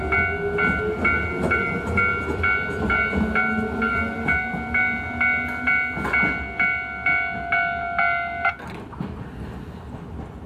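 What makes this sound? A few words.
crossing alarm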